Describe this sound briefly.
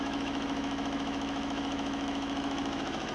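Kubota RX-306E mini excavator's diesel engine idling steadily.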